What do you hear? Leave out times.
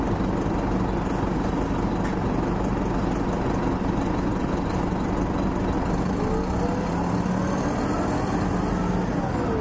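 1996 Nova Bus RTS-06 transit bus's Detroit Diesel Series 50 engine and Allison VR-731 automatic transmission heard on board: the diesel runs under load, its pitch climbing several times as the bus accelerates through the gears.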